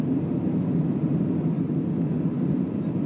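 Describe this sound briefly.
Steady engine and airflow noise inside the cabin of an Airbus A319 climbing just after takeoff: a loud, even, low drone of the jet engines at climb power with the rush of air, unchanging throughout.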